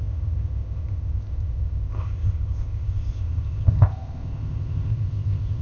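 A steady low rumble, getting slightly louder, with two light knocks as the large 5-inch aluminium driveshaft tube is handled into place under the truck; the second knock, about three and a half seconds in, leaves a brief ring.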